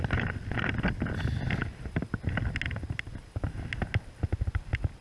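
Wind rumbling on the microphone, with many small irregular clicks and knocks over it that thin out near the end.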